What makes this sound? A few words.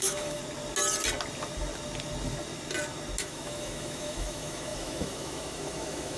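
saucepan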